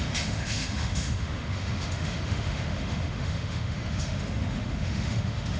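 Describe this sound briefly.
Double-stack container train's well cars rolling past close by: a steady low rumble of steel wheels on rail, with scattered clicks and rattles and a few brief high squeals.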